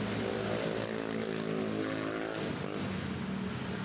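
A motor engine running with a steady, even drone, fading out about three seconds in.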